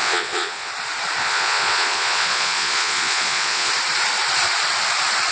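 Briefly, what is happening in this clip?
Rushing water of a swollen, fast-running stream, a loud steady rush that cuts off and comes back a couple of times.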